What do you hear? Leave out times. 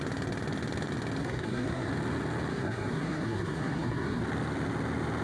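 Small stationary engine running steadily and loudly, without a break.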